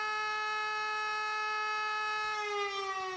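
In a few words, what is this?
siren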